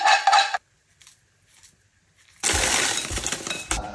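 A metal spoon knocking and scraping against a saucepan in a few quick ringing clinks as porridge is scooped out into a bowl. After a pause, frozen blueberries rattle out of a plastic bag onto the porridge in the bowl.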